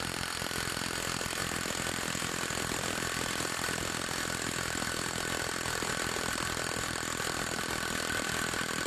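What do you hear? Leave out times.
SeeSii Gen 2 brushless cordless impact wrench hammering continuously at full power against a bolt in a torque tester. It gives a steady, rapid rattle of impacts with a motor whine over it, held under load as the torque builds.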